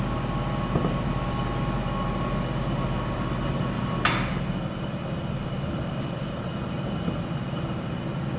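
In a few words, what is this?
blower installation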